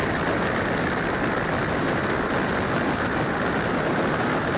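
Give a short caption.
Single-engine propeller plane's engine running, heard loud from the cabin by the open door.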